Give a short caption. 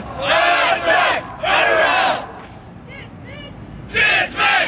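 A group of cadets shouting in unison in loud, drawn-out yells.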